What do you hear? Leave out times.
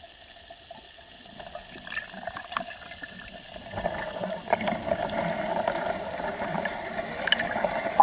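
Underwater sound heard through a housed action camera: a scattering of sharp clicks and knocks.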